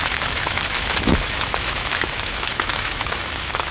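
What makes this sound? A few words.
rain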